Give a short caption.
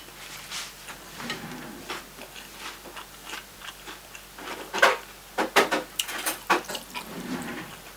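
Metal spoon and fork clinking and scraping against a bowl as rice, cabbage and hot dog are scooped up, in irregular clusters of sharp clicks, with chewing in between.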